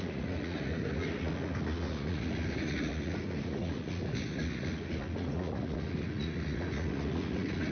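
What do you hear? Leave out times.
Freight cars rolling past close by: a steady rumble and clatter of steel wheels running over the rails.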